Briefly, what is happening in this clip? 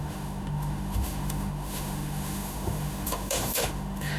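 Handling noise as a videocassette and a cardboard parcel box are moved about.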